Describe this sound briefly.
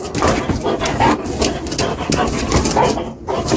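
Doberman panting in short, irregular bursts.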